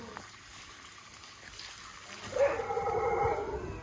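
A dog whining: one drawn-out call about two and a half seconds in, lasting about a second.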